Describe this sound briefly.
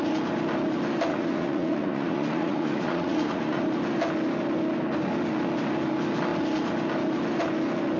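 Bus engine running steadily under way, heard from inside the bus near the front.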